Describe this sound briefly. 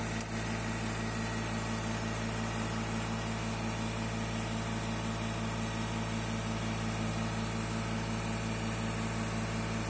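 Tractor diesel engine running steadily at an even speed, driving a rear-mounted rotary brush cutter through the power take-off.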